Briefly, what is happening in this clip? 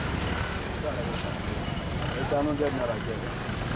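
Busy street ambience: people talking and road traffic.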